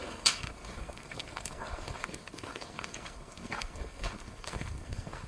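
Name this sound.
dog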